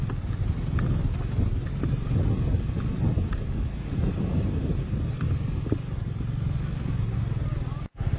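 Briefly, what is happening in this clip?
Small motorcycle engine running steadily under load while climbing a steep, rough mountain track.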